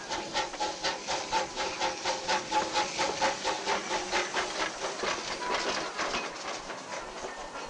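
Abukuma Express train running, its wheels clicking in a rapid, even rhythm over the rail joints for the first half, the clicks thinning out later, over steady running noise, heard as a cassette recording.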